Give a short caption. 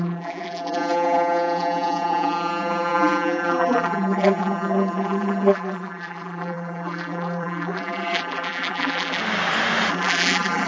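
Opel Kadett C Coupé 16V hillclimb race car at full throttle, its four-cylinder engine revving up and dropping in pitch at each gear change as it passes and climbs away.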